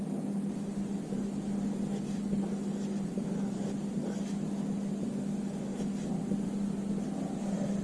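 A steady low hum runs throughout, with faint scratches of a pencil sketching on drawing paper.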